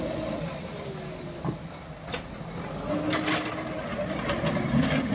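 Diesel engines of JCB backhoe loaders and an excavator running under load while they dig a rocky hillside, the engine pitch shifting as they work. Several sharp knocks and clanks of bucket on rock and stones come through.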